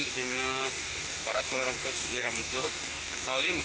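A man talking over a steady low hum, with rain falling.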